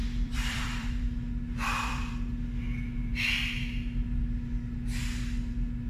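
A woman breathing hard in short, forceful breaths, four of them about a second and a half apart, in time with push-up reps.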